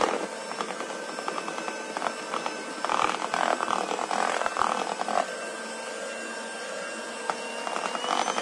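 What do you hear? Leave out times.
Electric hand mixer running at low speed, its beaters churning rice flour and warm sugar syrup into a thick batter, with scattered clicks and knocks.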